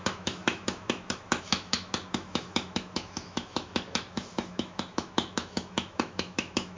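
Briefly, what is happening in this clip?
A small plastic paprika shaker shaken rapidly over raw steaks.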